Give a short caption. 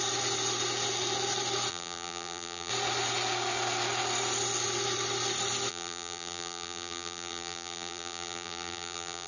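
Small wet lapidary saw running steadily, its diamond blade cutting through agate as the stone is fed by hand. Over the motor's even hum, the cutting whine shifts slightly in pitch now and then as the feed pressure changes.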